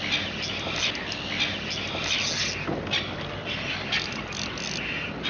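Fishing reel being wound in against a hooked fish on a heavily bent rod, its mechanism ticking with scattered sharp clicks over a steady hiss.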